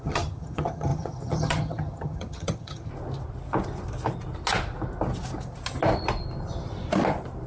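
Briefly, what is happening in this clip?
Hard plastic airbox clicking and knocking irregularly as it is wiggled by hand to work it loose from its mounts.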